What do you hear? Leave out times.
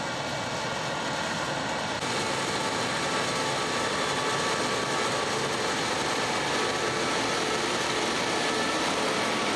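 John Deere cotton picker running while harvesting: a steady engine and machinery drone with a faint whine.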